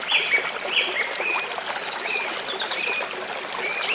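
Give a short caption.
Running water trickling steadily.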